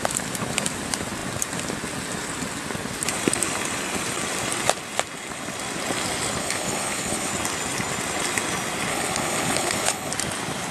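Wood campfire crackling: scattered small pops and a few sharp cracks, two close together about halfway through and one more near the end, over a steady soft hiss.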